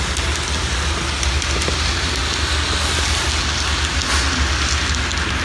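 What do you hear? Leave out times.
N-scale model train running on layout track: a steady rushing hiss of wheels and motor, with many scattered light clicks and a low hum underneath.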